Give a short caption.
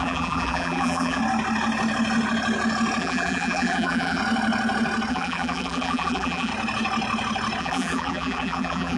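Tata tipper truck's diesel engine running steadily while its tipper body is raised.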